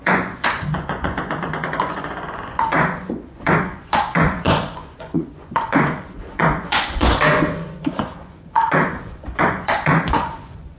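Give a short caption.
Ping-pong ball clicking off paddles and a JOOLA table in quick rallies with hard smashes.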